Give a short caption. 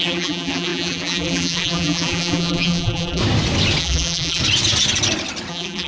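A colony of budgerigars chattering and chirping all at once: a dense, continuous warble of many overlapping calls, with a few louder swells.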